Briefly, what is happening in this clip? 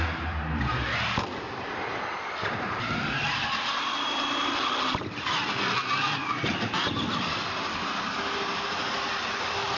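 Radio-controlled monster truck motors whining up and down in pitch as the trucks accelerate and brake on a smooth concrete floor, with occasional sharp clatters as they land jumps and tip over. People talk in the background.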